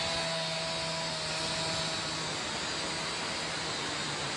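Gas-powered cut-off (demo) saw running at full speed, its abrasive disc grinding through the steel of a truck cab mount: a steady engine note under a harsh, even hiss of the disc on metal.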